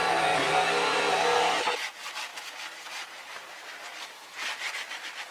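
Jigsaw cutting through plywood, its motor running steadily until it stops abruptly about one and a half seconds in. After that come quieter, uneven rubbing strokes as the cut edge of the opening is worked over by hand.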